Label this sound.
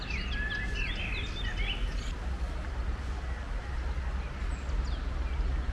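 fountain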